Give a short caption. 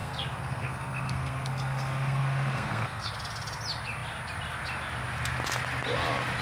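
Outdoor ambience of small birds chirping intermittently over a steady low hum.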